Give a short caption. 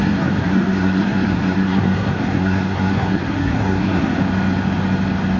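Kubota DC-70 Plus combine harvester running while it cuts rice: a steady engine drone with a low hum.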